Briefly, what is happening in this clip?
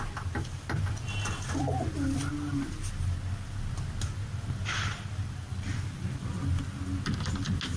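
Domestic pigeons cooing softly, several low, wavering coos throughout.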